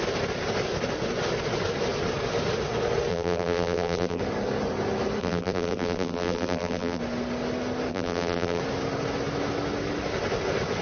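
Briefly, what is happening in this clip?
Porsche engine running hard under throttle, heard from inside the cabin over heavy wind and tyre noise.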